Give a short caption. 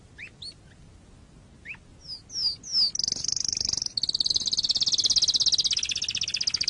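Domestic canary singing phrases of rolling trills and quick rising notes, separated by short pauses.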